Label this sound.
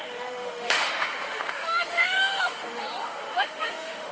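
starting pistol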